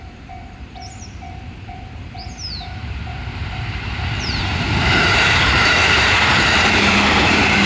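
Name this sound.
railroad crossing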